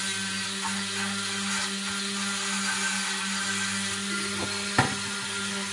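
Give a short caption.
Dremel rotary tool running steadily, its small grinding bit cleaning excess solder off a brass model tender with a high whir and a hiss of grinding.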